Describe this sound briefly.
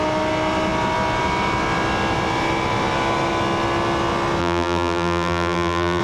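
Lamborghini Huracán Super Trofeo's V10 engine heard from inside the race car's cabin at full racing speed. It holds high revs.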